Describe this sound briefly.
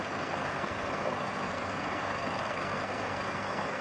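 Two diesel tractors, a Mahindra Arjun 605 and a Sonalika, running hard under heavy load as they pull against each other in a tug-of-war.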